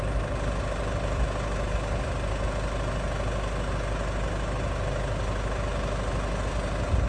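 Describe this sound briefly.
Mobile boat hoist's engine running fast.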